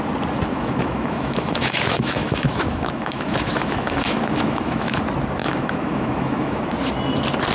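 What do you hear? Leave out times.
Blind-bag packaging being handled: crinkling, rustling and scattered small clicks over a steady low background noise.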